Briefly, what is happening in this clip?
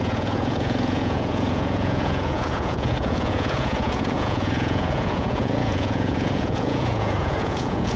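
Husqvarna 701 enduro motorcycle's single-cylinder four-stroke engine running under way, its pitch rising and falling with the throttle.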